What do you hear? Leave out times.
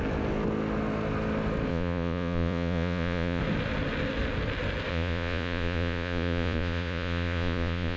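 Inmotion V10F electric unicycle riding on asphalt: heavy wind rumble on the microphone and tyre noise.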